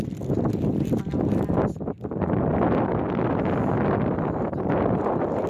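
Wind buffeting the microphone: a loud, gusty noise that grows heavier and steadier from about halfway through.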